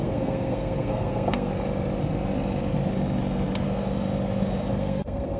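A motorboat engine's steady hum, holding one pitch, with two light clicks partway through. It breaks off abruptly near the end.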